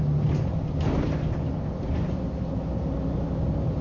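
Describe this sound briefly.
Volvo 7000A articulated bus's Volvo D7C275 six-cylinder diesel, driving through a ZF 5HP592 automatic gearbox, running under way with a steady drone that changes pitch a few times, with scattered knocks and rattles.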